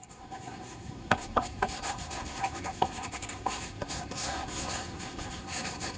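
Pencil sketching on paper: scratchy strokes that fade in just after the start, with a few sharper ticks of the lead on the page about one and a half and three seconds in.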